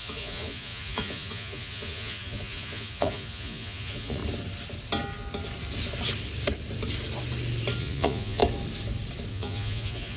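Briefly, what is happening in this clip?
Chicken pieces sizzling in oil in a wok, being briefly fried and stirred, with frequent clinks and scrapes of a metal spatula against the pan over the steady sizzle.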